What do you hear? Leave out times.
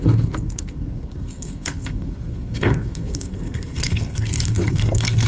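Thin clear plastic bags crinkling and rustling as they are handled and torn open, with scattered sharp clicks.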